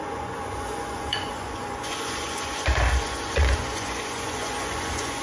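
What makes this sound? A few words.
spatula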